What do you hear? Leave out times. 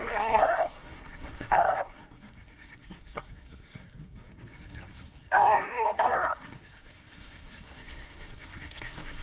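Beagles baying in short clusters of calls with pauses between, as the hounds run the trail of the shot rabbit.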